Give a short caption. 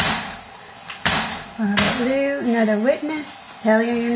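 A door being beaten in with repeated heavy blows.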